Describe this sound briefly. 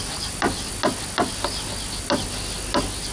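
Pen tip tapping and clicking against a writing board as a phrase is written.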